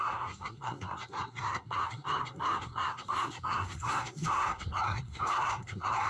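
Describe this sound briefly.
Chickens clucking.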